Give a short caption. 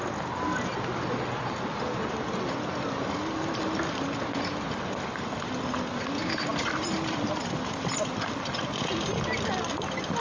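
Pair of carriage horses trotting on a dirt arena, their hooves clip-clopping.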